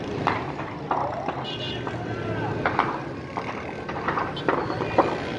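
Several people's voices talking and calling out over a steady street background, with a short high tone about one and a half seconds in.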